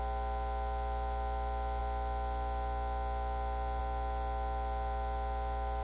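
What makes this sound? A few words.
mains hum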